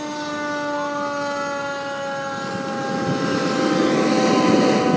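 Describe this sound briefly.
A fire engine's siren winds down in one long, slowly falling wail.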